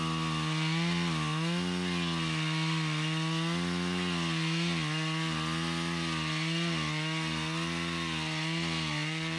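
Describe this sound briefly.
Two-stroke chainsaw running at high revs as it strips bark along the top of a log, its pitch dipping and recovering over and over as the chain bites in under load.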